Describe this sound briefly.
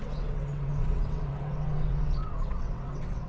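A small plastic plant pot is scooped through a soil mix of cow manure and tamarind bark in a large plastic tub, rustling and scraping.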